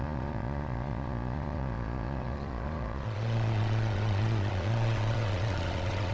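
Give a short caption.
Yamaha Rhino side-by-side's single-cylinder engine running at a steady cruise on a gravel road.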